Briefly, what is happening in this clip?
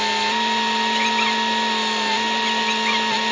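A machine whine with a clear pitch that winds up quickly to a steady speed.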